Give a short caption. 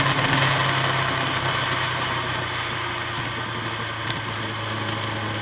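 Motorcycle engine running at steady road speed under wind noise.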